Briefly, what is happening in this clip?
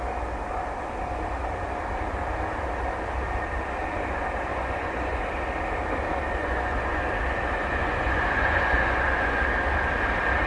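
Container freight train hauled by an EH500 electric locomotive approaching and passing close by, growing steadily louder. A few steady high tones grow stronger as the locomotive nears.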